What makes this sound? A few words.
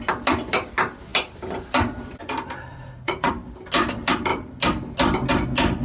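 hammer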